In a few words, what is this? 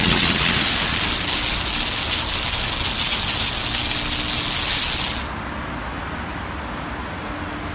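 traffic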